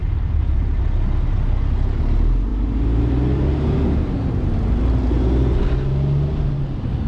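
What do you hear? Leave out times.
Highway traffic with Class 8 semi-trucks and cars passing close by: diesel engines running and tyres rolling on pavement.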